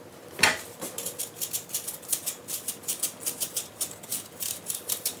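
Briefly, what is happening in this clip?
Kitchen knife peeling an apple.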